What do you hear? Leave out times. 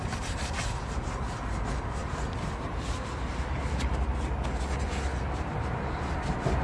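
A cloth rubbing and wiping over the metal top of a diesel fuel filter housing, cleaning off brake cleaner, with faint scattered ticks. A steady low hum runs underneath.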